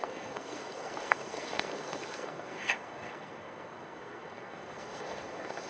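Steady breezy outdoor ambience with a few soft clicks and rustles, the most distinct about three seconds in.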